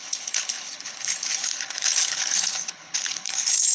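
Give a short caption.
Small sewing-machine accessories (plastic bobbins, presser-foot parts, a needle packet, a small tool) clicking and clattering as they are handled and set down on a hard stone floor, with rustling bursts from the clear plastic accessory bag.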